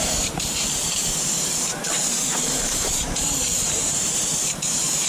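Aerosol spray can of Duplicolor vinyl and fabric paint hissing steadily as it sprays carpet, with a few very short breaks in the spray.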